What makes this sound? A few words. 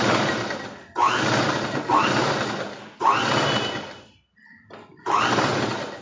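sewing machine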